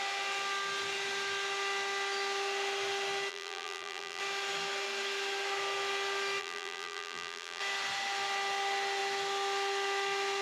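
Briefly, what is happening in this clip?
CNC router spindle running at a steady high pitch as the bit routes grooves into a wood-veneered door panel, with a hiss of cutting under the whine.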